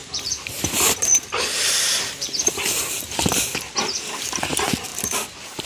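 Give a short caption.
Chained German Shepherd-type dog snarling in short, irregular bursts, with sharp snaps mixed in: an agitated, provoked dog.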